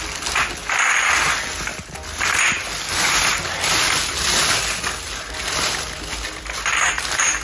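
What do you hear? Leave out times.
Small glass bottles clinking against each other in a plastic bag as it is handled, with crinkling of the plastic bag and bubble wrap in irregular bursts.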